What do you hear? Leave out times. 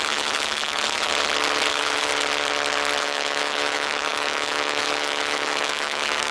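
Boeing-Stearman Model 75 biplane's radial engine running steadily in flight, with strong wind rushing over the wing-mounted microphone.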